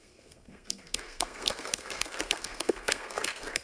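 Audience applauding, starting about half a second in as many people clap at once.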